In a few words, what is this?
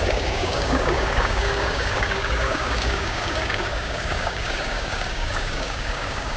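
street ambience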